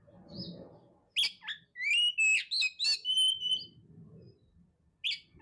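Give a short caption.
Oriental magpie-robin (kacer) singing.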